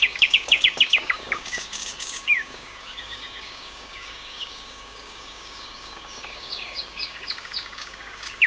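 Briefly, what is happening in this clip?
Small songbirds singing: repeated short trills of quick high notes.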